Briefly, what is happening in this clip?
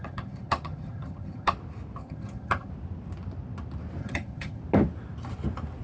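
Handling noises from a space heater's metal housing and parts: scattered sharp clicks and taps.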